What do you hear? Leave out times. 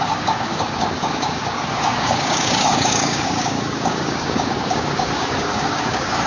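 Motorcycle running on the road: a steady engine and road noise.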